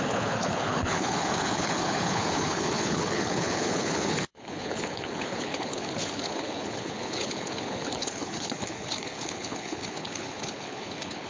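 Steady rushing noise of a mountain river, broken by a brief cutout about four and a half seconds in. After it come faint scattered clicks of pack donkeys' hooves on a stony path.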